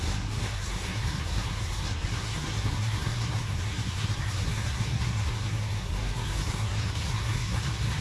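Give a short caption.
Electric water pump whining steadily.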